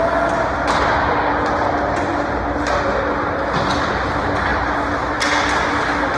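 Ice hockey play in an indoor rink: sharp clacks of sticks on the puck and against the boards, the loudest about half a second in and again late, over a steady hum and the rink's noisy din.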